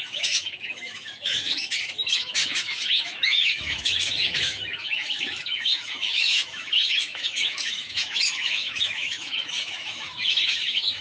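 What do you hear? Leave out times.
Many small cage birds chirping and chattering in a dense, continuous stream of short high calls, in an aviary.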